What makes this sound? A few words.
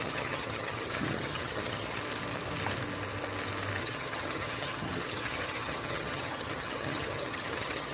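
frying food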